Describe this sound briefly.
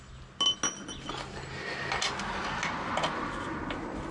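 Steel hand tools clinking irregularly against a motorcycle's rear brake mount and axle as a spanner and Allen key are fitted and worked on a stiff bolt.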